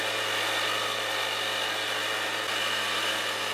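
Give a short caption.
A small electric power tool's motor running steadily with a continuous whir.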